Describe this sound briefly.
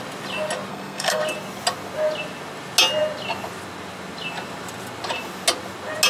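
Large Wilton steel C-clamp being tightened by hand to pull an axle truss down onto the axle housing: an irregular string of short metallic clicks and taps, with a few louder knocks.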